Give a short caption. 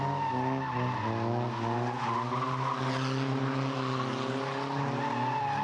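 Two Nissan 240SX drift cars doing tandem donuts.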